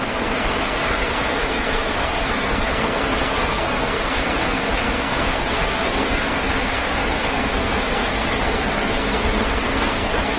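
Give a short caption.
Case IH 8250 combine running steadily while harvesting wheat, a continuous even mechanical din.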